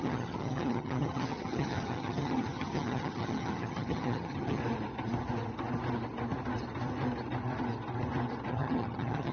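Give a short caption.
Small motorized rice threshing machine running steadily while sheaves of rice are pushed into its drum. Its engine keeps an even, unchanging hum throughout.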